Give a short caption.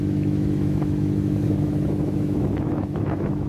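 Motorboat engine running steadily at cruising speed.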